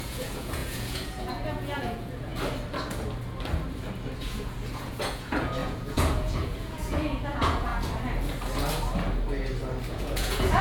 Gongzheng St., Fenglin Township - Inside the restaurant
Inside the restaurant
Binaural recordings
Fenglin Township, Hualien County, Taiwan, December 2016